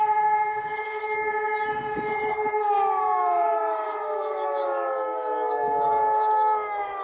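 Civil-defence sirens sounding a test alarm, holding a steady wailing tone. About two and a half seconds in, one siren slowly winds down in pitch, and the others start falling near the end. Faint bird chirps are heard over them.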